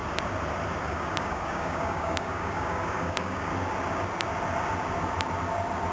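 Calgary C-Train light-rail car running along the track, heard from inside the passenger car: a steady low rumble, with a faint steady whine coming in about halfway through.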